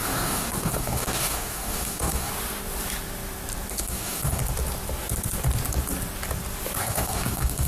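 Typing on a computer keyboard: irregular key clicks in short runs, with brief pauses between them.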